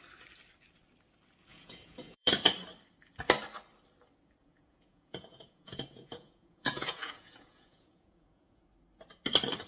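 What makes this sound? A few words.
food mixing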